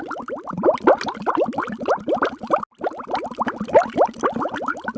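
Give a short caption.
A continuous bubbling sound: a dense run of very short, quick rising chirps, muffled, with nothing above about 2 kHz.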